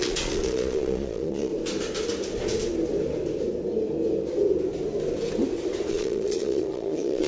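Domestic pigeons cooing continuously, a low steady murmur of overlapping coos, with a few short scratchy noises in between.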